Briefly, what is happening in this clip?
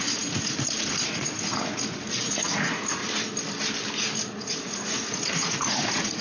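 Two dogs playing rough and chasing each other, with scuffling and clicking from their paws and a few brief high dog vocal sounds.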